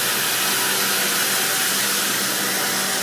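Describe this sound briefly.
Steady hum of semiconductor-fab equipment and air handling: a rushing hiss with several steady tones beneath it.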